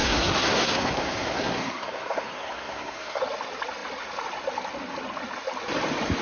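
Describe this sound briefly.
Small mountain waterfall pouring over rocks into a pool, a steady rush of water.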